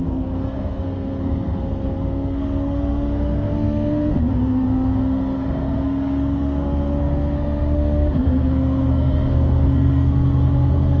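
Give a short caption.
Honda S2000 race car's 2.0-litre four-cylinder engine heard from the cockpit, held at high revs on the throttle with quick gear changes.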